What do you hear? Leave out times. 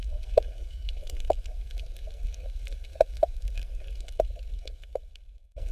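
Underwater sound picked up by a snorkeler's camera: a steady low rumble of water moving around it.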